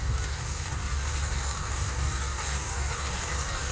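HMMWV (Humvee) V8 diesel engine idling steadily, a low, fast-pulsing rumble.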